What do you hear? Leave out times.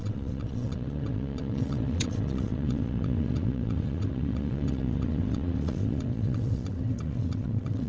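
Car engine and road noise heard from inside the cabin.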